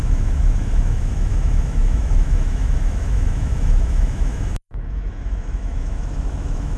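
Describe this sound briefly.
Car driving on a dirt track, heard from inside the cabin: a steady low rumble of engine and tyres.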